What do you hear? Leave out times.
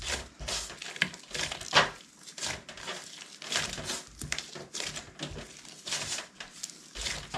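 Hands poking and kneading a thick mass of slime, giving a dense, irregular run of small clicks and pops as fingers press into it and air pockets burst.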